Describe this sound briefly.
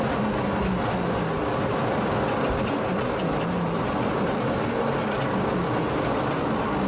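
Onboard sound of a narrow-gauge forest railway train on the move, a locomotive hauling passenger cars: steady running noise of the wheels on the rails and the engine, with a low note that wavers up and down.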